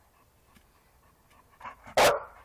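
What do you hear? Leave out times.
A bully-type dog panting with its tongue out.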